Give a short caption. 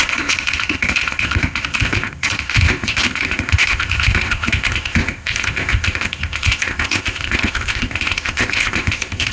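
Fast, continuous typing on a Zepsody Rehouse60 stacked-acrylic 60% mechanical keyboard fitted with Iceberg switches and Akko clear ASA keycaps: a dense stream of keystroke clacks with only a few brief pauses.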